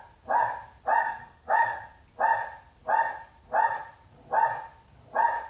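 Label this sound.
dog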